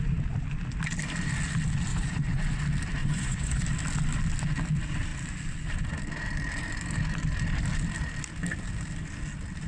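Knobbly e-bike tyres and wind on the move give a heavy steady rumble. From about half a second in, a leafy plant jammed between the front tyre and fender adds a thin continuous scraping and rubbing, with a few clicks: debris caught in the fender, which makes for a very noisy ride.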